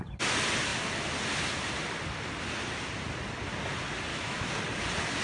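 A steady, even rushing noise that cuts in abruptly about half a second in.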